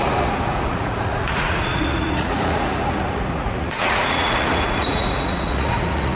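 Badminton rally: several racket strikes on the shuttlecock, spaced a second or two apart, with sneakers squeaking on the court floor between shots.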